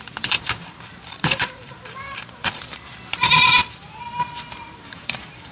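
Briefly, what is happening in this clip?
Scissors snipping through folded art paper, a few faint clicks.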